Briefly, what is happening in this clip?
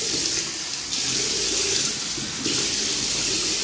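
Tap water running steadily into a bathroom sink while cupped hands scoop it and splash it onto the face to rinse off face wash. The rush of the water dips briefly a few times as the hands move through the stream.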